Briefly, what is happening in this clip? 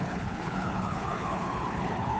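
Fire apparatus responding with a siren that slowly wails up and down several times, while a heavy diesel fire truck engine runs past close by in road traffic.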